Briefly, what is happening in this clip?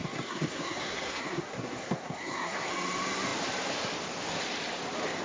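Rough sea rushing and breaking around the stern of a sailing yacht running downwind in a swell, with wind buffeting the microphone.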